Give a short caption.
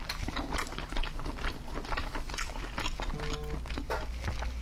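Close-miked chewing and biting of boiled pork belly: many short, sharp mouth clicks and smacks, irregular throughout.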